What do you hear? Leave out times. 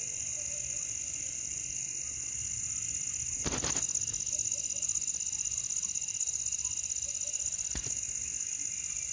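Steady, high-pitched night chorus of crickets, unbroken throughout.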